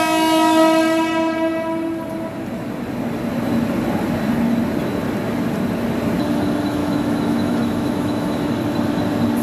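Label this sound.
train horn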